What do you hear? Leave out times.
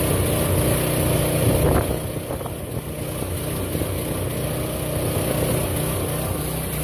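2023 AgroTK H15 mini excavator's engine running steadily as the machine travels on rubber tracks, its note shifting now and then.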